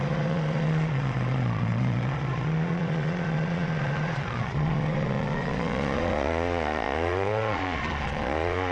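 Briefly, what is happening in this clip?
1985 Honda Magna 700's V4 engine with drilled-out exhaust pipes, pulling away and accelerating.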